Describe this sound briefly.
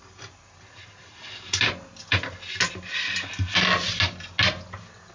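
Backing strips being peeled off double-sided tape on a wooden cleat: a few short, scattered rips and rustles, with the wood being handled on the countertop.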